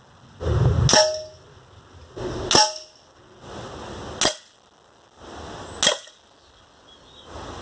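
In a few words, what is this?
air rifle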